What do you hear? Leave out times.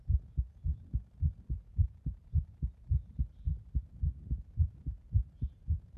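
A human heartbeat, a steady run of regular low lub-dub thumps, after the person has drunk an energy drink.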